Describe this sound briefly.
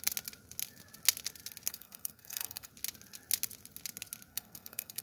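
Fire of dry twigs and brush crackling, with many quick irregular snaps and pops throughout.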